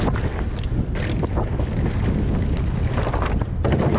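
Wind buffeting the microphone of a camera on a mountain bike ride down a dirt trail, a loud steady rumble with frequent short knocks and rattles from the bike over rough ground.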